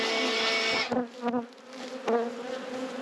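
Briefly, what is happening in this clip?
Honeybees buzzing around the hives, wavering in pitch as they fly past.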